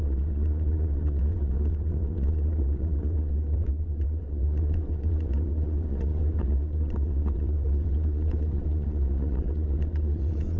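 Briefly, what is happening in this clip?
Steady deep wind rumble buffeting a camera's microphone on a bicycle descent, with scattered light ticks and rattles throughout.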